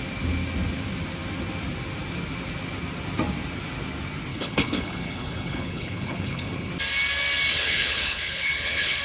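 Low rumble with a few sharp metallic clicks. Then, about seven seconds in, an angle grinder starts suddenly with a high steady whine, worked against a car's exhaust pipe during an exhaust swap.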